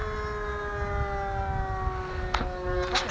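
Electric motor and propeller of an E-flite Scimitar RC plane, running on a four-cell LiPo, giving a steady whine that slowly falls in pitch.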